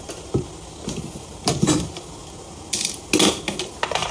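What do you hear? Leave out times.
Irregular clicks, taps and knocks from hands handling a stainless-steel electric kettle, its plastic handle and its base.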